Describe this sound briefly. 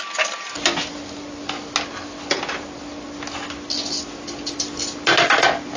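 Scattered light clicks and taps of small parts and a cable being handled on a panel, over a faint steady background hum.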